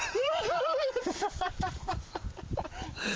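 High-pitched, wavering human laughter and squeals, whinny-like, over a steady low rumble.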